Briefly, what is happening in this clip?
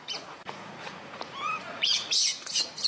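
Baby macaque crying.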